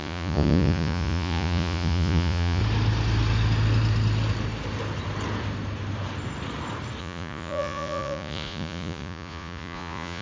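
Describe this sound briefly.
Heavy diesel trucks, KamAZ among them, driving past amid steady city traffic noise.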